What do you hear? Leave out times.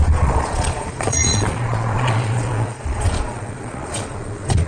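A few sharp clinks and knocks over quiet outdoor background.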